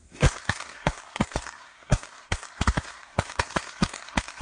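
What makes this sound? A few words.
firecracker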